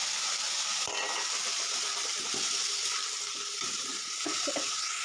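Chopped vegetables sizzling in hot oil in a wok, stirred with a spatula, with a few short scrapes and knocks against the pan. The sizzle cuts off suddenly just before the end.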